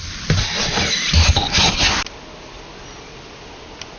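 Close rustling and dull bumps, like clothing and gear shifting against the microphone, for about two seconds, then an abrupt drop to a quiet outdoor background with a few faint ticks.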